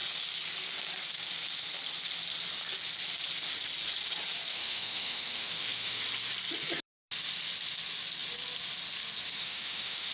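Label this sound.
frying fish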